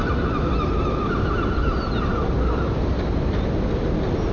Seagulls at West Bay
hear waves in distance and someone repairing their boat. WLD 2011
Bridport, Dorset, UK